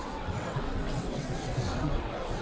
Rua 25 de Março - Centro, São Paulo - SP, 01021-200, Brasil - 25 de Março
Gravação realizada na rua 25 de Março, maior centro comercial da América Latina.